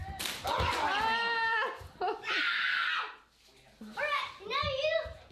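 A young child shrieking and squealing in rough play, with a sharp smack about half a second in and voice sounds again near the end.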